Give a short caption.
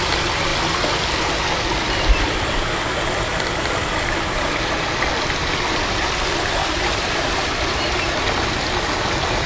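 Steady rushing of running water, like a stream or small waterfall.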